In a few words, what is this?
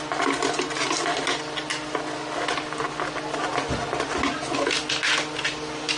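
handling noise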